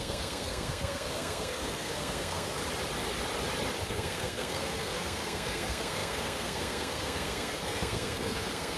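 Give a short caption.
Waterfall: falling water making a steady, even rushing noise.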